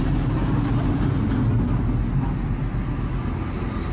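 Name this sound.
road traffic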